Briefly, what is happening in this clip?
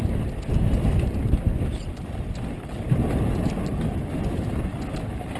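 Mountain bike riding over a rough dirt singletrack.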